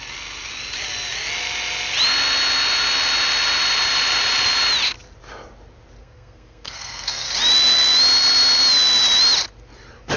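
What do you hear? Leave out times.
Handheld electric power tool motor whining in two runs.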